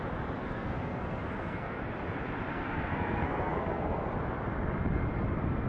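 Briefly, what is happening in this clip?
Boeing 737-300 freighter's CFM56 turbofan engines on landing approach: a jet rumble with a thin fan whine that slides slightly down in pitch.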